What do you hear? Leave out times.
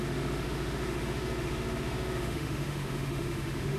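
Nissan twin-cam 16-valve four-cylinder engine idling out of balance, misfiring on cylinder one. Its running changes several times as ignition coils are unplugged and plugged back in one by one, while pulling the coil on cylinder one makes no difference, the sign that this cylinder is not firing.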